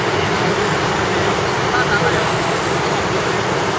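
Steady background noise with no distinct event.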